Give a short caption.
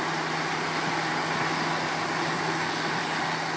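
Truck-mounted water-well drilling rig running steadily: a low engine drone under a loud, even hiss of air and water blowing out of the borehole as the drill hits water.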